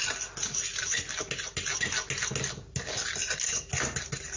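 A utensil stirring pancake batter in a bowl: quick, irregular scraping and clicking against the bowl as the batter is mixed until smooth and free of lumps.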